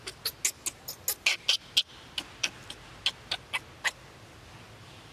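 Young macaque giving a quick series of about eighteen short, high squeaks, irregularly spaced, which stop about three and a half seconds in.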